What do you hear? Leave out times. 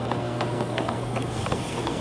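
Woodworking power tools running: a steady motor hum with many small, irregular clicks and knocks.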